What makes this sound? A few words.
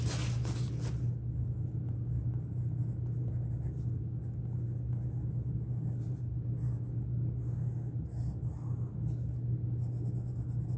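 pencil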